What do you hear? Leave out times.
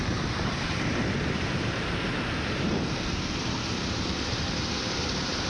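Steady wind rush on the microphone over a motorcycle's engine and tyre noise on a wet road, heard from the moving bike.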